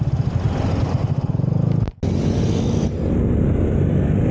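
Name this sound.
scooter engine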